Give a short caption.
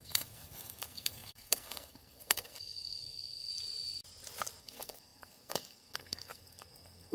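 Crisp snapping of fern stems and rustling leaves as wild fern shoots are picked by hand.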